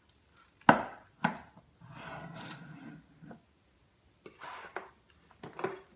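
Formula canisters and tins knocking and clattering against a wooden cabinet shelf and the floor as a baby handles them: a sharp knock at the start, two more about a second and a half and one and a half seconds in, a scraping slide in the middle, then short bursts of clatter near the end.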